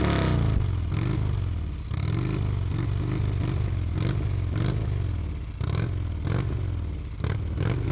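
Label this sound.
motorcycle exhaust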